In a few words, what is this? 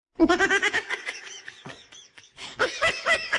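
laughter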